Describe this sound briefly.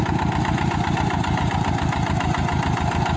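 Eicher tractor's diesel engine running under load as it pulls a trolley heaped with soil, with a fast, even beat of firing pulses.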